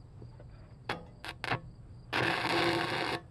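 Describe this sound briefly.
A stick-welding rod is tapped and scratched against the steel in a few sharp clicks.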